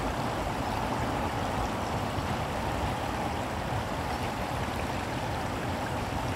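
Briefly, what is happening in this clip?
Shallow stream flowing over a stony bed, a steady rush of water.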